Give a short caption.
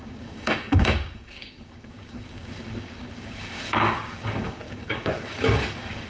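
Kitchen clatter of dishes and cupboards being handled.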